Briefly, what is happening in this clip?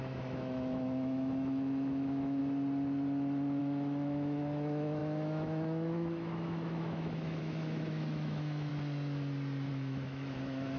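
Triumph Trident 660's inline three-cylinder engine pulling the bike along. Its note climbs slowly and eases off several times with the throttle, over a steady rush of wind.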